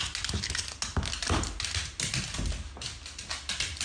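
A small dog's claws clicking and scrabbling on a hardwood floor as it runs: rapid, irregular taps.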